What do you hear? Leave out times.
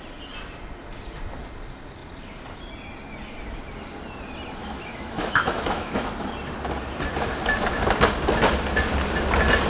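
A 1945–46 Pullman-Standard PCC trolley comes up and passes close by, its wheels clicking over the rails.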